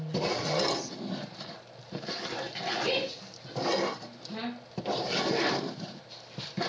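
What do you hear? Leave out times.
Wooden spoon stirring a thick, wet flour-and-salt dough mixture in a saucepan, in quick, irregular strokes that slop and scrape against the pot.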